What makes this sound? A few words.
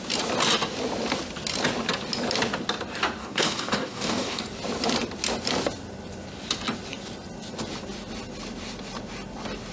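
cloth wiping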